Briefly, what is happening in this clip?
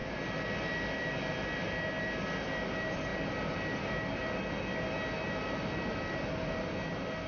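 Auxiliary power unit of a parked Airbus A321neo running: a steady jet whine with several high tones over a rushing noise.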